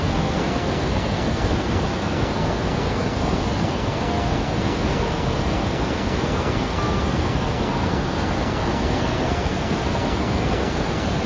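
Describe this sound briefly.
Mountain stream rushing: a steady, loud wash of flowing water.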